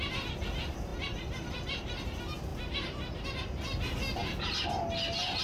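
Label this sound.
finches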